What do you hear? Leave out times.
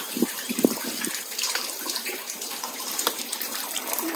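A steady rush of running water, with scattered light clinks of forks and tea glasses against plates and dishes.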